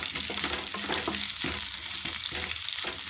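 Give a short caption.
Sliced onions sizzling as they fry in ghee in a non-stick kadai, stirred with a wooden spatula that scrapes and knocks against the pan.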